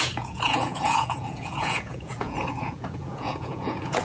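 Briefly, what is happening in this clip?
Close-miked chewing and crunching of freezer frost and ice.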